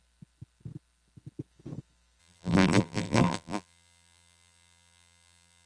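Handheld microphone handling noise: a few light knocks, then a loud cluster of bumps and rubbing for about a second as the mic is passed from hand to hand.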